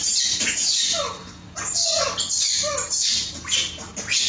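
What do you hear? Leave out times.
Baby macaques crying, a string of short squealing calls that fall in pitch, with harsh high screechy bursts between them.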